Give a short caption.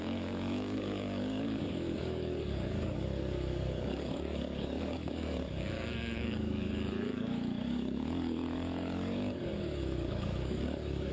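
500cc classic motocross bike engine under hard riding, heard from onboard, its pitch rising and falling over and over as the throttle is opened and shut.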